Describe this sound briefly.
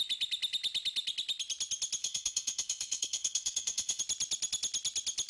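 Fischer's lovebird giving a long ngekek.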